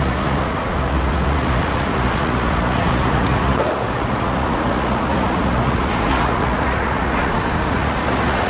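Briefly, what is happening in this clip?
Steady road traffic noise.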